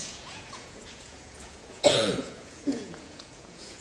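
A person coughing in a hushed auditorium: one loud cough about two seconds in and a shorter one just under a second later.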